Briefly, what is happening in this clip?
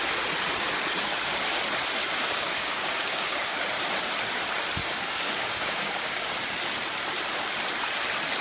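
Shallow, fast-flowing creek rushing over rocks: a steady, even rush of running water.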